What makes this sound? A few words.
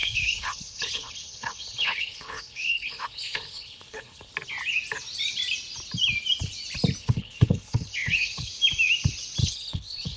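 knife chopping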